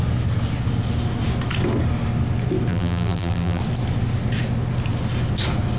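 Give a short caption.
Water dripping and trickling during hand wet sanding of a painted motorcycle tank's clear coat, with scattered short splashing and rubbing noises.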